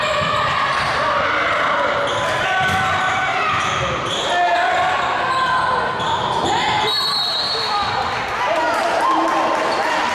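Basketball game sound in an echoing gymnasium: a basketball bouncing on the hardwood floor, short sneaker squeaks, and a steady mix of spectators' and players' voices.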